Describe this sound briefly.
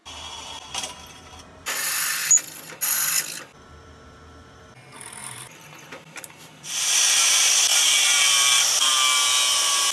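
Drill press bit cutting into a small square metal tube clamped in a vise.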